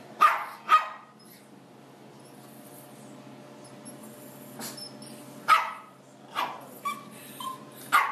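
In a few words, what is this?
dog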